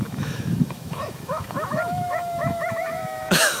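A pack of coyotes howling and yipping together: short yips build into a long held howl with quick rising yips over it. Near the end there is a sudden brief burst of loud noise.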